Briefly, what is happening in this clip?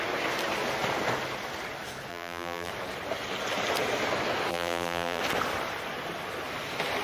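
Small sea waves breaking and washing along a concrete slipway.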